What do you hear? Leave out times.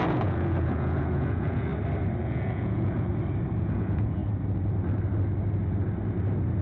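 Pro Stock dirt-track race cars running hard around the oval, a loud, steady engine drone.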